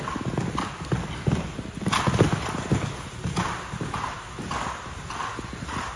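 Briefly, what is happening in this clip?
Hoofbeats of a horse cantering on sand footing.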